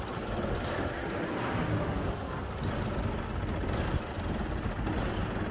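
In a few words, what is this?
diesel engine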